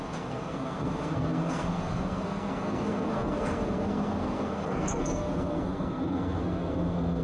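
Running noise inside a Pesa Swing low-floor tram: a steady hum from the drive with wheel and rail rumble, growing louder about a second in. A few sharp clicks and a brief high squeak come near the middle.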